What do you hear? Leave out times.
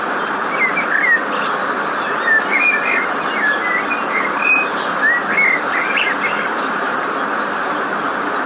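Steady rush of Hyatung Falls, a 365-metre waterfall.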